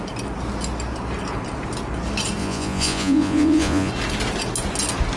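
Half-silk machine-made jamdani saree rustling and crackling as it is unfolded and shaken out, a quick run of rustles from about two seconds in.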